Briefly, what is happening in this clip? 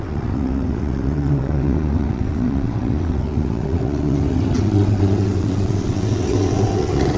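Motor vehicle engines running nearby: a low steady hum throughout.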